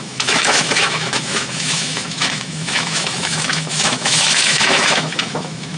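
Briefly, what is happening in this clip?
Old paper clippings, photos and magazine pages rustling and sliding as they are leafed through by hand: a string of short, soft swishes.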